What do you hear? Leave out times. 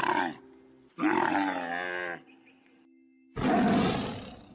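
Tigers growling and roaring in a run of loud calls.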